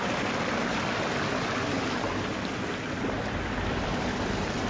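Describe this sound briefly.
Hot-spring water running steadily into an open-air rock bath, a constant rushing splash.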